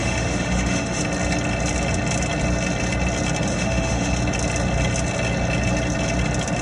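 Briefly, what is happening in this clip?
Steady hum and hiss of the pond's water pump or filter, picked up underwater, unchanging throughout.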